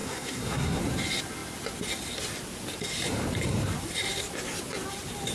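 Hands tying knots in friendship-bracelet strings against a clipboard: soft rubbing and rustling of the strings and fingers, with a few sharp light clicks.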